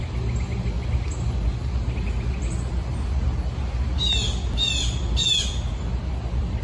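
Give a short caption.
A bird calling outdoors: faint chirps early.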